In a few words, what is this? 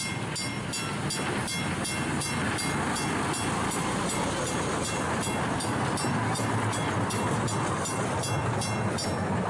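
crossing bell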